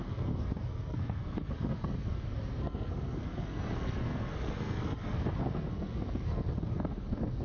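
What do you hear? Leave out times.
Wind buffeting the microphone of a moving 2018 BMW R1200 GS, with the bike's boxer-twin engine note underneath.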